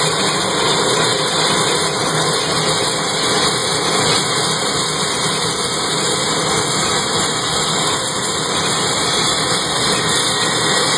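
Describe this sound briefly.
Air Tractor AT-502's Pratt & Whitney PT6A turboprop idling on the ground, a steady whine and hiss.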